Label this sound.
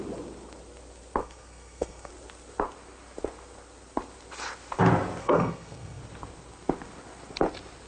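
knocks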